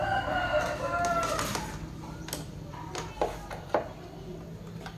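A bird's drawn-out call over about the first two seconds, then a few sharp small clicks as multimeter test probes and leads are handled, over a low steady hum.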